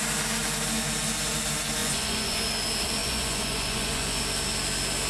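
Multirotor drone hovering: the steady whir of its electric motors and propellers, with a thin high whine joining about one and a half seconds in.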